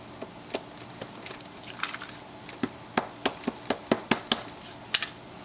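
Black archival ink pad in its plastic case dabbed repeatedly onto a rubber stamp, making sharp taps. They come sparsely at first, then faster and louder from about two and a half seconds in, a few taps a second.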